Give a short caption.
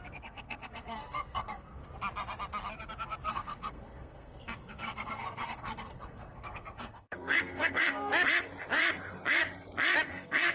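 Waterfowl calling quietly in a low chatter.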